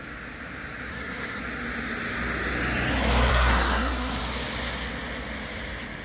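A car driving past on a wet road, its tyres hissing on the wet asphalt over a low engine rumble. It grows louder to a peak about three and a half seconds in as it passes, then fades away.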